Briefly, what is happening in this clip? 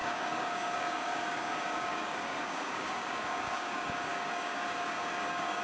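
Steady machine whir with a constant high whine running through it.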